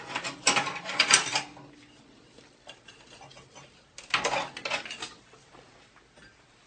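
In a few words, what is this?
computer case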